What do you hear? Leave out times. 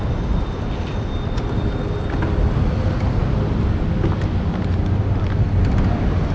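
Steady rumble of wind on the microphone of a moving bicycle.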